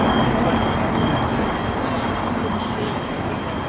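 Outdoor city ambience: a steady low rumble with faint background voices, and a thin high whine that comes and goes.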